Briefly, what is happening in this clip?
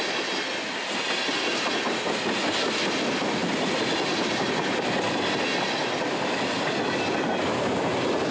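A mixed freight train's cars (tank car, covered hopper, boxcar) rolling past at close range, their wheels running loudly on the rails.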